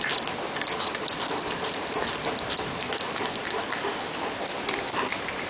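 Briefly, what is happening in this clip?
Maine Coon cat chewing and crunching a mouse.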